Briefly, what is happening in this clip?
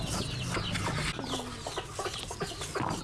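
Chickens clucking now and then, with a few louder calls, over short sharp taps of a kitchen knife cutting gourd on a wooden chopping board.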